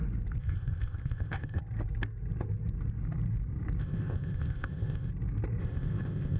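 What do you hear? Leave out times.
Wind buffeting the microphone of a bicycle-mounted GoPro as the bike rolls along a road: a steady low rumble.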